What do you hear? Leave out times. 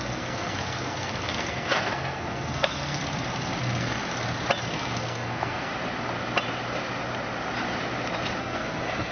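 Diesel engines of track-work machinery (a backhoe, a tracked excavator and a hi-rail truck) running steadily.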